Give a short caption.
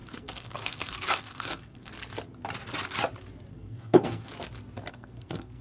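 Foil-wrapped 2024 Bowman baseball card packs crinkling and rustling in irregular bursts as they are handled, pulled from an opened box and stacked, with some tearing of wrapper.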